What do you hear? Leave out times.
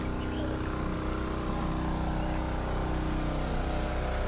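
Engine of a borehole drilling rig running steadily, a low machine hum that grows gradually louder.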